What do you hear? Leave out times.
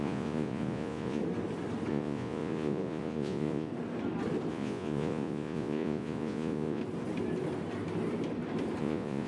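Potato grading line running: the shaken wire-mesh screen grader and belt conveyors make a loud, steady rattling clatter as potatoes tumble over the mesh.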